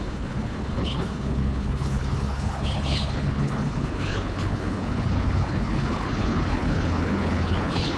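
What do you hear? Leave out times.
Azure-winged magpies giving short calls now and then, some in quick pairs, over a steady low rumble of road traffic.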